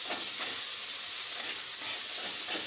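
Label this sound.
frying food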